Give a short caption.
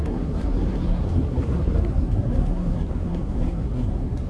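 Car engine and road noise heard from inside the cabin while driving slowly in traffic.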